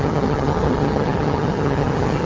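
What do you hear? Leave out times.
Steady drone of a large ferry's engines and machinery, a constant low hum under a rushing noise.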